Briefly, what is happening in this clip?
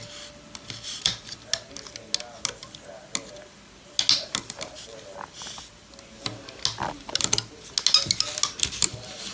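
Irregular sharp clicks and taps of a loom hook and fingers against the plastic pegs of a Rainbow Loom, as rubber bands are picked up and slipped back onto the pins.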